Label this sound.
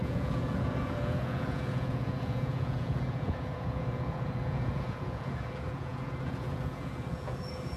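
train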